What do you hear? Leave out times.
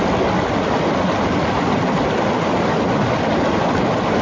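Shallow rocky river flowing steadily over cobbles and small riffles, a constant sound of running water.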